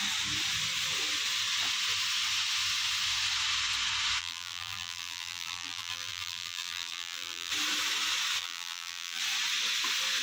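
Floor-cleaning machine running steadily on a wet concrete floor, an even hiss over a low hum.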